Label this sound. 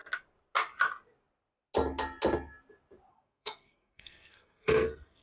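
blender jar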